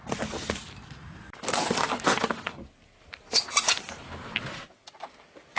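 A car tyre crushing small objects in a string of short cuts: foil-wrapped chocolate eggs crunching and crackling under the tread, then a rubber duck squeaking as the tyre rolls onto it about three and a half seconds in. Each burst starts and stops abruptly.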